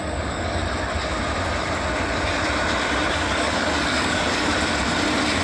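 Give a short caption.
Freight train of BTPN bogie tank wagons rolling past, the wheels running steadily over the rails.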